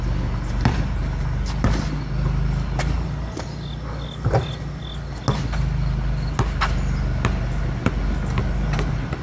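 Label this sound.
impacts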